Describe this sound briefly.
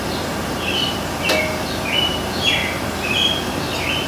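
Steady background hiss.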